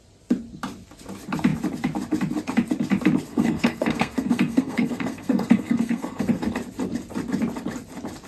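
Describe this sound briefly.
Hands kneading and squeezing a soft dough or mixture in a plastic bowl.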